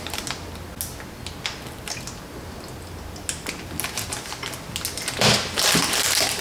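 Foil snack wrapper crinkling in the hands: scattered light crackles, then louder, denser crackling near the end.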